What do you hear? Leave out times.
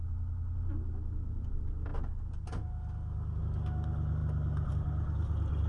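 1986 Ford F250's 351 Windsor V8 with a Holley four-barrel carburettor, started from a push button that stands in for a bypassed ignition control module.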